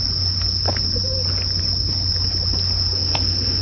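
A steady, unbroken high-pitched insect trill, like a cricket's, over a low hum, with a few faint clicks.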